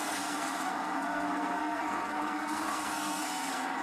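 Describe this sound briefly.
Belt-driven circular saw bench running steadily, its blade biting into branch wood several times.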